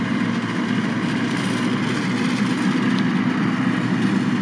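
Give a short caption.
Tractor engine running under load while driving a straw chopper that blows chopped straw into a trolley.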